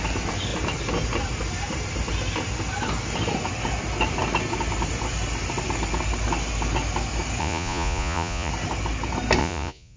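Silicone spatula stirring thick, heating strawberry jam mixture in an enamelled cast-iron Dutch oven: many small wet ticks and pops over a steady hiss and low hum. It stops abruptly about nine and a half seconds in.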